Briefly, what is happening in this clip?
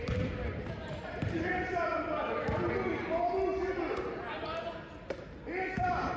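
Basketball bouncing on a hardwood gym floor during play, with indistinct voices of players and spectators throughout, echoing in a large gym.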